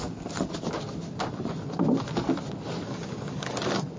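Wooden board being handled and laid into a low timber frame: scattered light knocks and taps, with one louder wooden knock about two seconds in.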